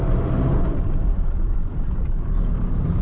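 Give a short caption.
Mercedes-Benz Sprinter van's diesel engine and road noise while driving, heard from inside the cab, the engine note shifting up and down now and then with speed and gear changes.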